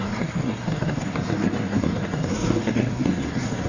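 Trials motorcycle engine running at low revs with an uneven pulse as the bike climbs a rocky step.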